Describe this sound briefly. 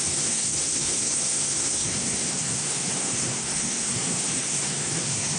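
A waterfall heard up close from behind its falling curtain.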